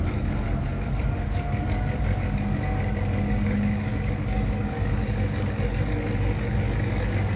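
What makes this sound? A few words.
tractor engine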